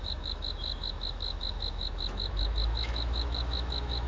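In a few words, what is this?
cricket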